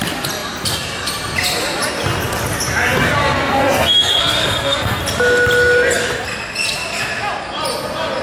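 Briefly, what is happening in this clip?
Echoing gymnasium sounds: basketballs bouncing on a hardwood court again and again amid indistinct voices in a large hall.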